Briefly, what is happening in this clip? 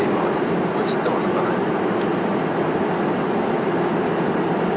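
Steady, loud jet airliner cabin noise, the rush of engines and airflow heard from a window seat as the plane flies its approach through cloud.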